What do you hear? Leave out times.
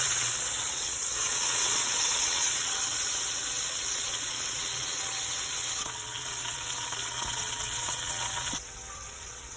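Chuck roast searing in hot oil in an enameled cast-iron Dutch oven.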